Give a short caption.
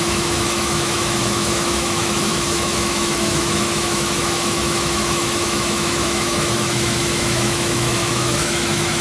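Steady hiss and hum of a running workshop air machine, with one constant low-mid tone and no breaks.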